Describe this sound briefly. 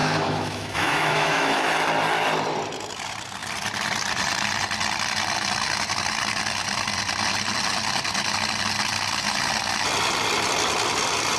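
Top Fuel dragsters' supercharged nitromethane V8s.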